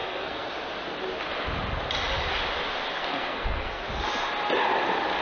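Ice hockey rink sound during live play: a steady hiss of the arena with two dull low thumps, about one and a half and three and a half seconds in.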